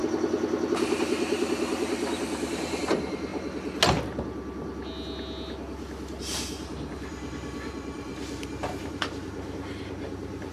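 Underfloor air compressor of a JR 113-series electric train running during a station stop, a fast rhythmic chugging. A hiss sounds for a couple of seconds near the start, and a sharp thump about four seconds in, after which the chugging is quieter.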